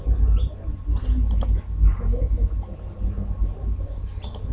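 Computer mouse clicks: a few sharp clicks, twice in quick pairs, over a steady low background rumble.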